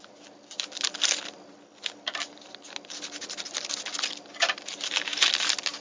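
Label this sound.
plastic bag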